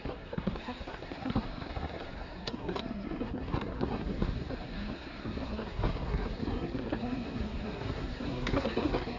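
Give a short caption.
Mountain bike rolling fast down a dirt forest trail: knobby tyres on dirt and leaf litter with a steady rumble, and the bike clattering and knocking over bumps. Wind rushes across the camera's microphone.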